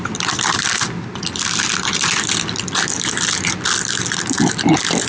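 Thin plastic zip-lock bag crinkling as a wet, folded paper towel is stuffed into it: an uneven run of small crackles and rustles.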